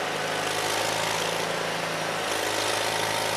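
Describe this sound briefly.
Band sawmill's gasoline engine idling steadily.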